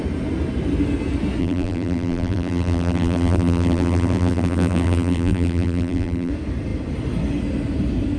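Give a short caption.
Enclosed autorack freight cars rolling past close by.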